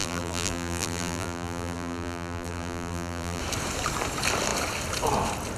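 Steady hiss of wind and water, with faint splashing of a hooked brown trout as it is drawn into a landing net about three and a half seconds in.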